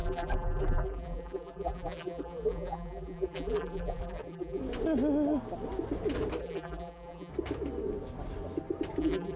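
Domestic pigeons cooing, a low warbling coo repeated throughout and loudest about halfway through, with a few short clicks. It is the courtship cooing of a newly paired cock pigeon, which looks like driving (giring) the hen.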